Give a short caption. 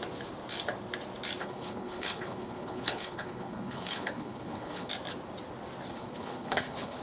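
Ratchet wrench clicking in many short, irregular runs as the valve cover nuts are tightened down, with light metal clinks of the tool.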